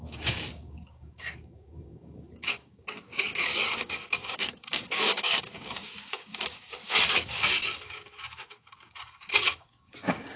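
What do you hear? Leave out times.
Foam takeout box rubbing and scraping as it is handled close to the microphone, in irregular bursts.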